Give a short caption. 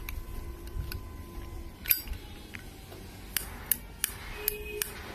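Zippo butane lighter insert being clicked over and over as its ignition is worked to get it to light.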